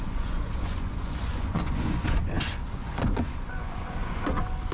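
Truck engine idling, heard from inside the cab, with a series of sharp clicks and knocks as the cab door is unlatched and pushed open.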